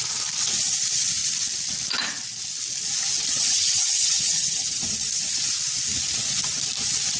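Milk sizzling as it is poured into a hot non-stick pan of butter-sautéed onions, then bubbling in the pan while a silicone spatula stirs it: the start of a white sauce. A single sharp knock about one and a half seconds in.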